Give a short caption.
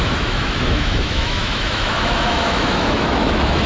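Street ambience of passing traffic: a steady rushing hiss that swells and fades several times as vehicles go by on a wet, slushy road.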